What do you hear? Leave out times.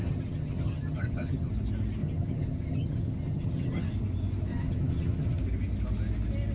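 Express passenger train running at speed, heard from inside the coach: a steady low rumble of wheels and running gear on the track that holds even throughout.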